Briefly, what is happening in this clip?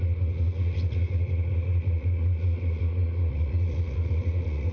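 Sportfishing boat's engine running steadily, a low, even drone.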